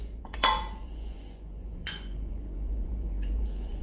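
A sharp clink of a glass bottle against steel bar tools about half a second in, then a lighter click near two seconds. Near the end comes the faint hiss of vodka pouring from a bottle's pour-spout into a steel jigger.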